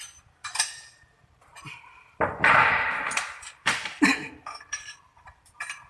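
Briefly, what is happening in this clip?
Metal hand tool clinking and tapping against the service-valve fittings of a split-type air conditioner's outdoor unit: scattered, irregular clinks.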